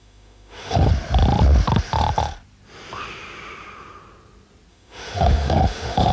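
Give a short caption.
A man snoring in a slow, regular rhythm.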